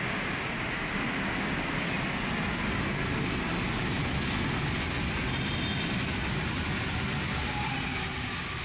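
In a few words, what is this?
light rail train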